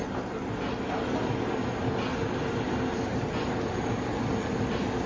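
Steady rumbling noise of a working restaurant kitchen with a constant hum running under it, broken by a few faint clinks.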